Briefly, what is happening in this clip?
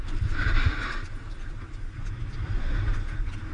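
Wind rumbling across the microphone of a moving snowboarder, with the board's edge scraping over packed snow in hissing stretches. Three short knocks break through.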